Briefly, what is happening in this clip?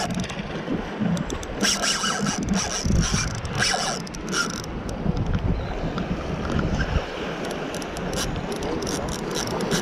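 Spinning reel being cranked while fighting a hooked fish, with clusters of short clicks and scrapes from the reel and rod over wind rumbling on the microphone.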